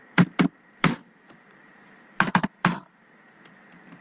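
Computer keyboard keys being typed: a handful of separate keystroke clicks in two short groups, three in the first second and four more around two and a half to three seconds in.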